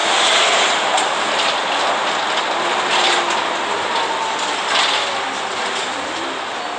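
Cabin noise inside a moving city bus: steady road and engine noise with occasional clicks and rattles from the fittings.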